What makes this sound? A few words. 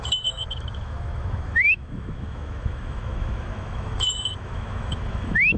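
whistle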